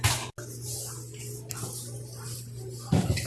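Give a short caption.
Cloth wiping a granite countertop by hand in rubber gloves.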